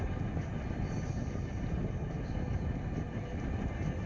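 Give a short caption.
Steady wind rush and road noise on the microphone of a camera riding a Juiced Scrambler electric bike at speed, heaviest in the low end, with a faint steady whine over it.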